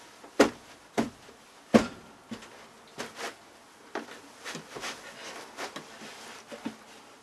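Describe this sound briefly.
Hands pressing and smoothing a carpet runner into glue on a boat's cabin floor: soft rustling and rubbing with scattered sharp knocks.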